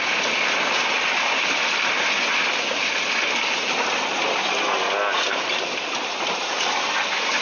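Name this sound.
car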